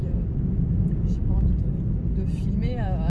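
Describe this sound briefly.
Steady low rumble of road and engine noise inside a moving car's cabin, with a woman's voice talking in snatches over it.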